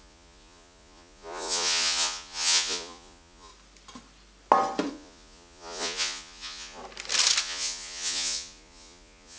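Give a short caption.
Parchment paper rustling and crinkling in irregular handfuls as it is pressed and creased into folds around a metal loaf pan.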